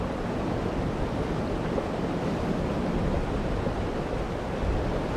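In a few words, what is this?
river rapids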